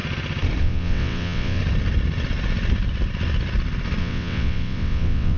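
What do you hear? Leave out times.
Engine of a concrete power trowel running steadily as fresh cement is smoothed and polished; it gets louder.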